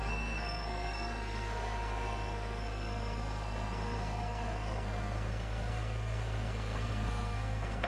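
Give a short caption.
1995 Gehl SL5625 skid steer's four-cylinder diesel engine running steadily as the machine drives about and raises its loader arm.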